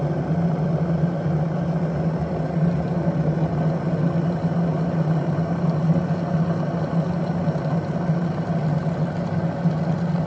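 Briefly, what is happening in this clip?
Glass electric kettle heating water toward the boil: a steady rumble and hiss of bubbling water.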